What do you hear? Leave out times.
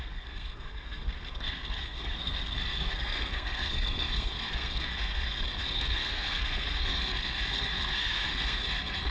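Wind buffeting the microphone during a road ride: a constant low rumble.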